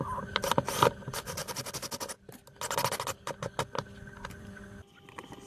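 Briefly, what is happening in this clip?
Screwdriver driving a screw through a flange base into a wooden desk top.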